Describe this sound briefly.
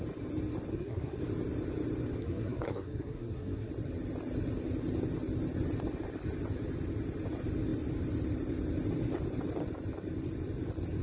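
Steady low rumble of a car's engine and tyres on the road, heard from inside the moving car's cabin.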